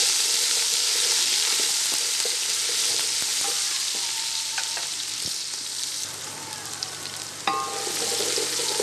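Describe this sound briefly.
Onions frying in oil in a steel pot, with a spatula clicking against the pot a few times.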